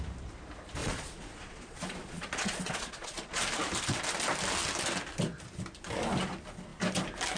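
Dry rustling and crunching of hay bedding, loudest in the middle, with scattered short clicks and knocks as rabbits move about in it.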